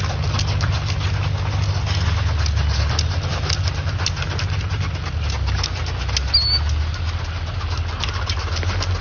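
Wind buffeting the phone's microphone: a steady low rumble, with faint ticks above it.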